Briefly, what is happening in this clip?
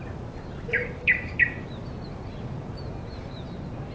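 Birds chirping, with short high chirps throughout.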